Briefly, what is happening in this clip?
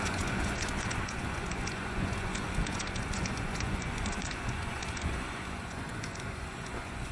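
Motorbike riding on a wet road, heard through an action camera.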